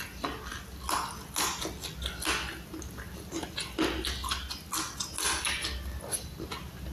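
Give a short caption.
Close-up chewing and biting of a mouthful of raw leunca berries (black nightshade) and rice: irregular wet mouth sounds and small crunches throughout.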